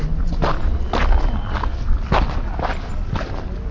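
Footsteps of a person walking at a steady pace, about two steps a second, over a low background rumble.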